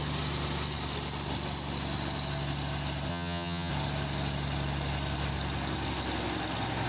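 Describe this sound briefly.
Cummins diesel engine of a GE 80-ton center-cab switcher locomotive running steadily, working alone after the locomotive's other Cummins engine failed.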